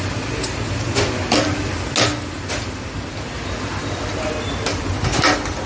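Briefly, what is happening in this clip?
Hard plastic clicks and knocks from the latches and motor head of a wet-and-dry drum vacuum cleaner being handled, with the motor off.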